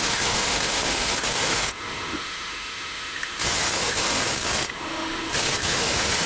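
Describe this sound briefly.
Chicago Electric 90-amp flux-core wire welder laying a bead on mild steel plate: the arc crackles and spatters in several runs.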